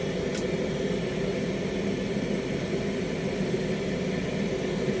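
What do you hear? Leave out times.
Glassworking bench torch burning steadily with a low, even rushing sound while clear borosilicate glass is heated in its flame. A few short clicks break in.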